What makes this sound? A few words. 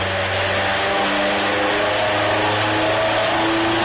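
car engine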